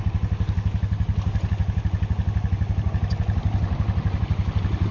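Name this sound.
ATV engine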